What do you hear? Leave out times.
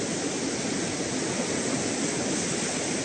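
Steady rush of breaking surf.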